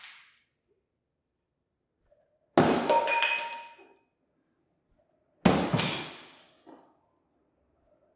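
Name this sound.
glass beaker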